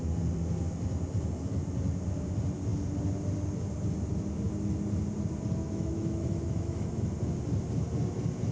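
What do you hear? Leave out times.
SNCF Z 20500-series (Z2N) electric multiple unit Z 20822 standing at the platform, its onboard equipment running with a steady, loud low hum and a few faint tones that slowly rise in pitch.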